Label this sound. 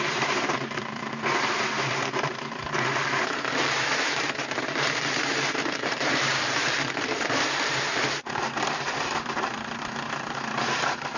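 cassava shredder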